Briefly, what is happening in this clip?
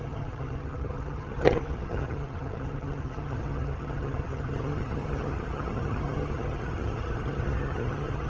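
Suzuki Every Wagon (DA64W) kei van driving slowly on a town street.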